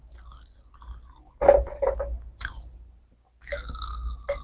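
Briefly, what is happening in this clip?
Plastic-gloved hands handling small plastic spray bottles and their pump tops.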